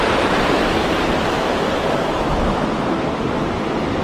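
Shallow rocky stream running, a steady rush of water over stones.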